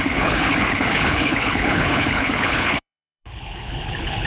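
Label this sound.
train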